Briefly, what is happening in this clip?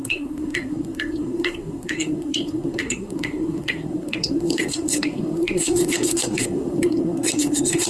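Barber's scissors snipping hair.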